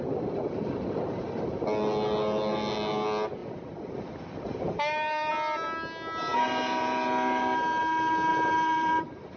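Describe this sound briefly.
Ship horns sounding three long blasts.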